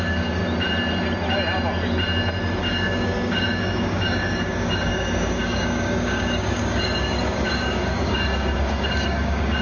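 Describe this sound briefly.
Metrolink commuter train pulled by a diesel locomotive rolling through the station: a steady low engine rumble with rolling car noise. A repeated ringing tone sounds through it, and a thin whine rises slowly in pitch.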